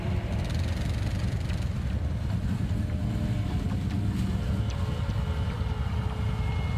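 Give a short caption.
ATV engine running under load at low speed as the quad climbs a rocky creek bed, with a steady level throughout.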